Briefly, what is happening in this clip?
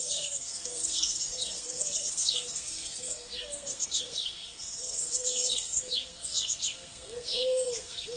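Birds singing: a dense, continuous run of quick, high, falling chirps from small birds, with a low, short hooting call repeated over and over beneath them.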